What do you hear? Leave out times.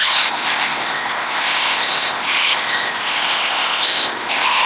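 Small electric RC rock-crawler's drive motor and steering servos whirring in short, irregular bursts as it drives and steers, over a faint steady high-pitched whine.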